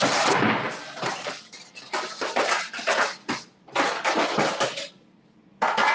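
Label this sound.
baking sheet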